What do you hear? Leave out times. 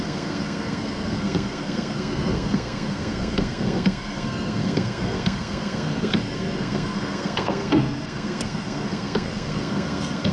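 Surface grinder running steadily, its wheel and spindle humming while the table carries a steel part under the wheel.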